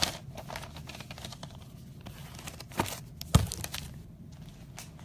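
Foil trading-card pack wrappers crinkling and cards being handled, with a few sharp taps as they are picked up off the table, the sharpest about three and a half seconds in.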